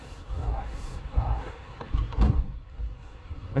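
People's voices talking in the background, with one sharp slam about two and a half seconds in, the loudest sound here.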